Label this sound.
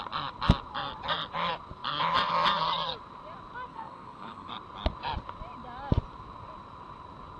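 goose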